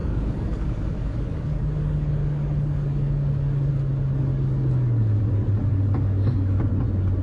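Inside the cabin of a tuned 250 hp Mini Cooper S R56 running near 250 km/h: the turbocharged four-cylinder engine's steady drone over heavy wind and road noise. The engine note drops in pitch about four and a half seconds in.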